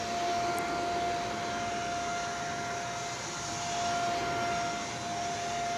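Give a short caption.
Upright vacuum cleaner running on carpet: a steady motor whine over the rush of suction, swelling and easing slightly as it is pushed back and forth.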